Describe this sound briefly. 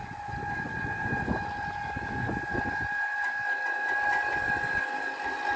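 Battery-electric power tiller's 60 V brushless DC motor and gearbox whining steadily while it tills, with irregular knocking underneath.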